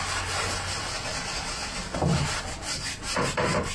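Dry quarter-inch paintbrush rubbing lightly back and forth across a canvas, a steady scratchy brushing, as mist is dry-brushed in. A couple of short knocks about two and three and a half seconds in, the second the loudest.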